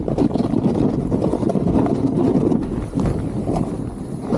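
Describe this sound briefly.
Gnu Headspace snowboard sliding and scraping over snow, a rough hiss that swells and eases several times as the board turns, with wind on the microphone.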